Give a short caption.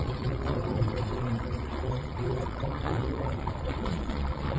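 Water trickling and splashing steadily, as from a small artificial waterfall in a decorative tableau, with people talking faintly underneath.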